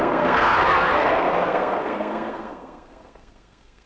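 A car driving past at speed: engine and road rush swell to a peak about a second in, then fade away over the next two seconds.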